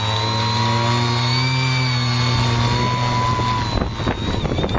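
Hexacopter's six electric motors and propellers running with a steady whine whose pitch wavers slightly. About four seconds in, as the craft comes down close to the snow, the whine fades and gives way to irregular crackling noise.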